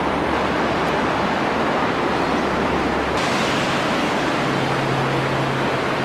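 Steady rushing of river water in the Capilano canyon, an even wash of noise with no separate events. A little under three and a half seconds in it turns brighter and hissier.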